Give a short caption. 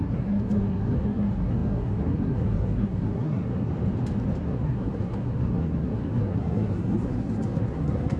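Inside a V/Line VLocity diesel railcar under way: the steady hum of its underfloor diesel engine over wheel and rail noise.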